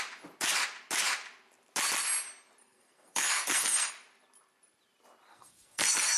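Pistol-caliber carbine firing about seven shots: three about half a second apart, a single shot, a quick pair, then a last shot after a pause of nearly two seconds. After the shots about one and a half seconds in and near the end, a high ringing follows, as of a steel target being hit.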